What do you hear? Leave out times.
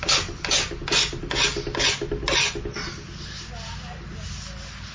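A hand tool is drawn in repeated strokes along a wooden ax handle, shaping the wood.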